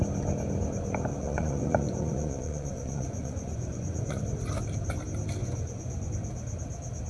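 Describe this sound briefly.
Steady high-pitched insect trilling, crickets or similar, carrying on without a break over low background noise.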